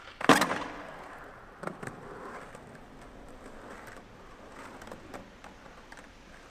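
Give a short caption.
Skateboard wheels rolling on smooth concrete in a large hall, with sharp wooden clacks of tail pops and landings.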